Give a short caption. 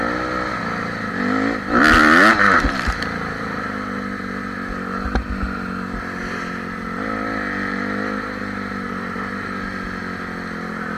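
Dirt bike engine running on a trail ride, heard from on board, its pitch rising and falling as the throttle opens and closes.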